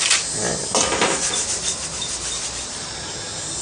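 Breading mix and fish being worked around a stainless steel mixing bowl: a few sharp clicks in the first second, then a soft, steady rubbing of the dry flour coating against the steel.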